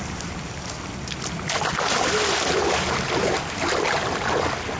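Water sloshing and splashing as people wade waist-deep through the water, loudest from about two to four and a half seconds in, over a steady low rumble.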